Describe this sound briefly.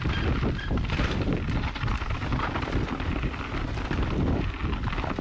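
Wind rumbling on the microphone of a mountain bike riding fast downhill, with the clatter of its tyres and frame over rocks and dry leaves.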